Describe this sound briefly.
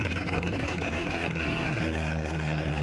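Moped scooter engine running under way, its hum rising and falling in pitch several times as the throttle is opened and eased off, over steady rushing wind and road noise.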